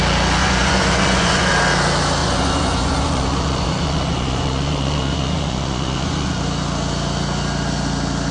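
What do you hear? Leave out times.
Cub Cadet 106 lawn tractor's single-cylinder Kohler engine running steadily under load with the mower deck cutting grass.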